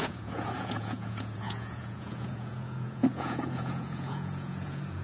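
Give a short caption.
A motor vehicle's engine running steadily nearby, a low even hum.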